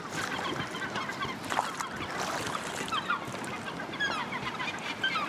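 River rapids rushing steadily, with short high-pitched cries or calls scattered through the rush.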